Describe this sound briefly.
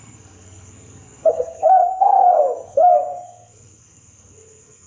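Spotted dove (tekukur) cooing: a repeated series of phrases, each a quick run of four or five coos, about seven phrases with short pauses between them.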